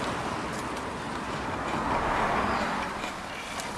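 Steady road and engine noise heard inside a moving car's cabin, with a few faint clicks.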